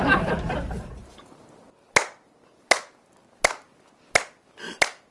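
A man's hand claps at an even, steady beat, about one every three-quarters of a second, starting about two seconds in after the preceding voice fades out.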